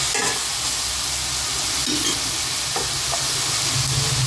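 Chopped onions and green chillies sizzling in sesame oil in a kadai while a spatula stirs them, with a few sharp scrapes and knocks of the spatula against the pan.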